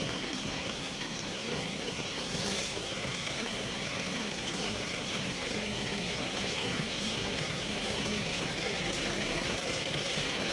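Steady rushing noise of a river in full flood, its swollen brown water pouring past a bridge.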